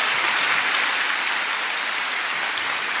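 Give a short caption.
Audience applauding: a steady clatter of clapping that slowly dies down.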